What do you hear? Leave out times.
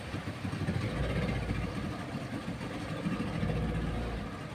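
A small boat's engine running steadily at low speed.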